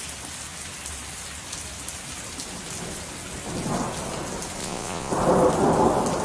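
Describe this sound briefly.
Steady rain with rolling thunder.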